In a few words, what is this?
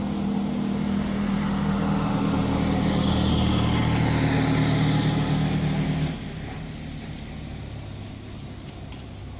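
vehicle engine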